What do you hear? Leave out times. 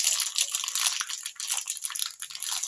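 Crinkling and rustling of packaging being handled, a quick irregular run of crackles.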